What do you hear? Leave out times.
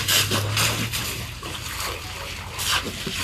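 African elephants splashing and sloshing in a shallow muddy waterhole, spraying and throwing mud and water over themselves, with irregular splashes throughout.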